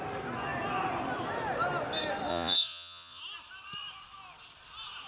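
Indistinct voices and shouts of spectators at a football ground. About two seconds in comes a short, shrill whistle blast, the loudest moment. Then the sound cuts abruptly to a quieter stretch of faint voices with a single click near the end.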